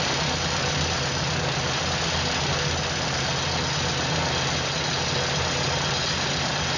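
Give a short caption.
Ford 800 tractor's four-cylinder engine idling steadily.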